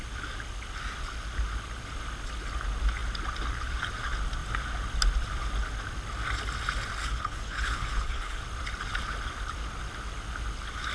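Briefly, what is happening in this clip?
Water swishing and splashing along the hull of the Marsh Duck, a small sailboat under way.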